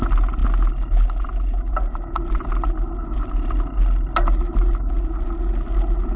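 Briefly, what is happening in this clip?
Steady city street ambience: road traffic under a heavy low rumble, with a few sharp clicks now and then.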